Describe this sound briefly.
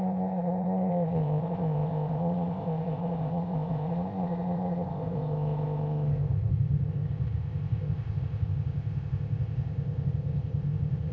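Onboard sound of an F1000 formula car's 1000 cc motorcycle-derived engine running at steady revs as the car rolls slowly toward the pits.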